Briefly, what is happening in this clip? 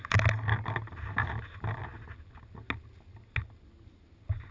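Rustling and rumble of a paintball player moving about with the camera worn on the body, in three long bursts, with a few sharp pops between them.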